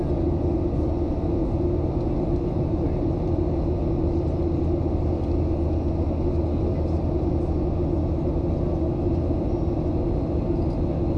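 Steady cabin noise inside a Boeing 737-900 climbing out after takeoff: the even drone of its CFM56-7B turbofan engines and the rush of air past the fuselage, with a low hum underneath.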